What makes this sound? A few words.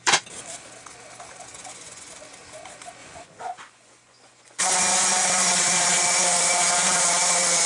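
orbital sander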